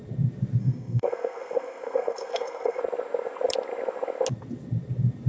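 Plastic pry tool being worked along the edge of a Lenovo ThinkPad T450's base cover, with rumbling handling noise and a few sharp plastic clicks, most of them in the second half, as the tool and cover clips snap.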